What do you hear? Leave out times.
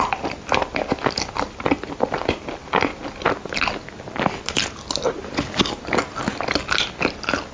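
A person biting and chewing pizza crust dipped in sauce: a dense, irregular run of short mouth clicks and chewing noises.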